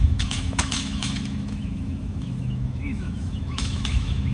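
Sharp snapping shots from airsoft guns, five in quick irregular succession in the first second or so and one more near the end.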